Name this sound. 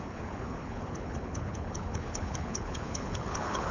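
watch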